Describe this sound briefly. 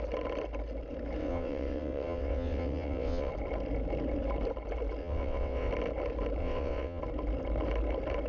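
Mountain bike ridden fast down a dirt trail: a steady rush of wind on the microphone with the low rumble of the tyres rolling over the dirt.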